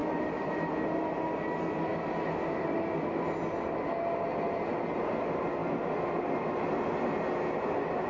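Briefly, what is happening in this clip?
Shin-Keisei 200-series electric train with nose-suspended (tsurikake) traction motors running, heard from the cab: the motor and gear whine rises slowly and steadily in pitch as the train gathers speed, over constant wheel-on-rail running noise.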